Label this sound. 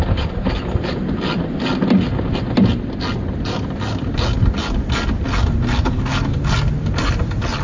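ratchet wrench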